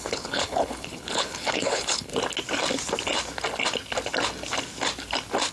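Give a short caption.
Close-miked chewing of crunchy raw vegetables.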